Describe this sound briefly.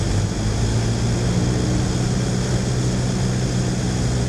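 Cessna 172's piston engine and propeller running steadily, heard from inside the cabin with a steady rush of air, the engine note shifting in pitch a few times on approach to land.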